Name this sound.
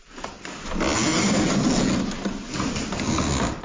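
hose reel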